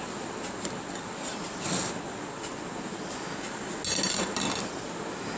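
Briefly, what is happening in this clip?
Metal kitchen knife cutting a baked cake and knocking against the pan.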